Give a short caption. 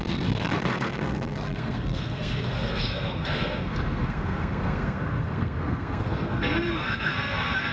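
Missiles launching from a warship.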